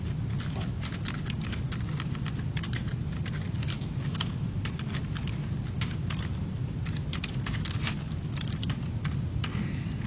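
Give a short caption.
Computer keyboard typing in quick, irregular keystrokes, over a steady low hum.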